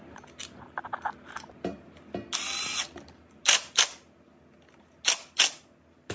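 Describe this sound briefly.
Small metal parts of an electric starter motor clicking and clinking as they are handled, fitted together and mounted on the engine case, in a string of separate short knocks.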